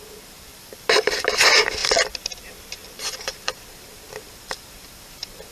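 Handling noise on the camera: a burst of sharp clicks and rustles about half a second in, lasting about a second, then a few scattered single clicks.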